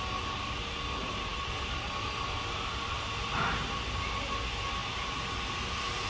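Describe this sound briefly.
Steady background noise of a large warehouse store.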